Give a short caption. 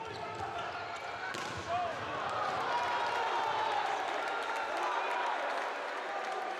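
Indoor handball game sound: the ball bouncing on the court under a steady hum of crowd and player voices in the hall.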